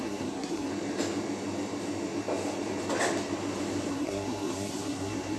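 Steady low machine hum, with a light knock about a second in and a sharper click or knock around three seconds in.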